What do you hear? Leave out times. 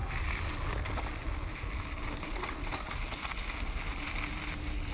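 Wind rushing over an action camera's microphone on a mountain bike descending fast on a dirt trail, with the tyres rolling over dirt and scattered knocks and rattles from the bike on bumps.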